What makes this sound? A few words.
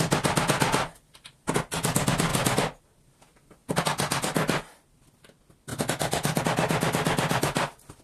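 power tool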